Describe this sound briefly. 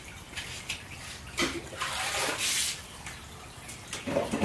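Wort draining through a vinyl tube from a cooler mash tun's valve and trickling into a plastic bin.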